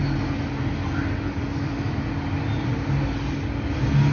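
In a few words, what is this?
hum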